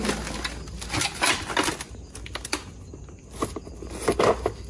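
Old plastic Sony videocassettes being handled and shifted in a stack: a string of irregular scrapes and clicks, the loudest cluster about four and a half seconds in.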